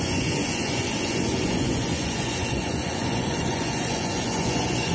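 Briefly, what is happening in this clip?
Steady, loud whine and rush of a jet turbine running on an airport apron, unchanging throughout, with a thin high whistle over it.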